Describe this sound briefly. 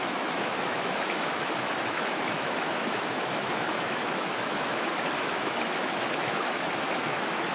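Creek water rushing steadily, an even unbroken wash of sound.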